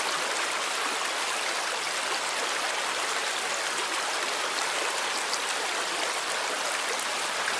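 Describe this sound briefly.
Shallow river running fast over rocks in a riffle: a steady, even rush of water.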